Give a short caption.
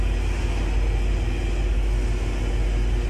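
Steady low drone of running engine-room machinery, with a constant hum.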